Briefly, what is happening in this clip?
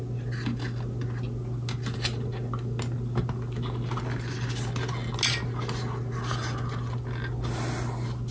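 Plastic model-kit fuel-tunnel rods being handled and pressed into their sockets in the thrust structure.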